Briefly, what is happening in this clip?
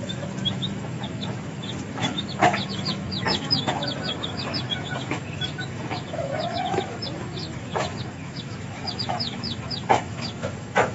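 Sebright bantam chicks peeping.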